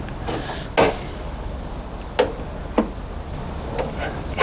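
A few sharp metallic clicks and taps, the loudest about half a second in, from tools and fingers on the nut and bolt being done up to hold the heavy ground lead on the back of a new Dinse socket inside a MIG welder.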